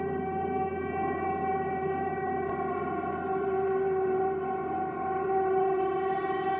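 Large hanging gongs sounding in a sustained, shimmering drone of many overlapping tones, swelling gently a little after four and a half and five and a half seconds in, with no distinct strike.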